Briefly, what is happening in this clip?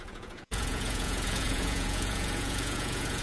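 A motor or engine running steadily.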